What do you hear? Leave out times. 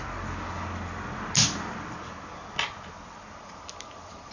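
Plastic K'nex connectors and rods being pressed together by hand.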